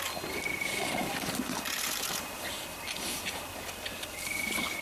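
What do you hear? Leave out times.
Spotted hyenas feeding on a carcass.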